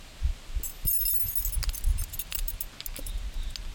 Soundscapes > Other
Handling keys - windy outdoors manipulación llaves en exterior a punto de llover recorded using ZOOM H6 recorder / XY microphones Lanús, Argentina, 2025
field-recording, keys, outdoors, wind